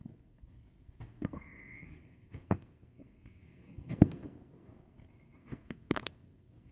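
Quartermaster QSE7 folding knife blade shaving a wooden stick: a handful of short, separate scraping cuts, faint overall, the sharpest about four seconds in.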